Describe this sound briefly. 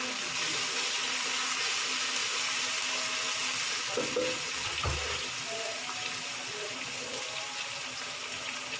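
Sliced onions frying in hot oil in a pot.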